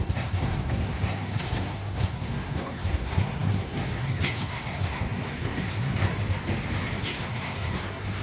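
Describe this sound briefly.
Automated laser spot-welding line with pneumatic fixtures running: a steady hiss and low hum with many short, sharp clicks.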